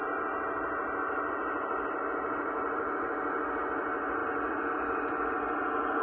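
Steady humming drone of a garden-scale model diesel locomotive running slowly on the layout.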